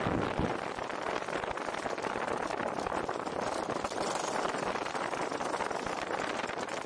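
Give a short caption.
MiniMax ultralight's Hirth F-33 single-cylinder two-stroke engine running at low power while taxiing on grass, with wind noise on the microphone.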